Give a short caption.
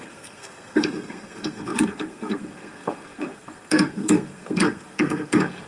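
Adjustable wrench clicking against a brass compression nut as it is turned in short strokes, tightening a plastic ice-maker water line onto a saddle valve.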